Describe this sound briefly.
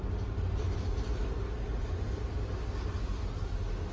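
Transit bus under way, heard from inside its passenger cabin: a steady low engine and road rumble, with a few faint clicks over it.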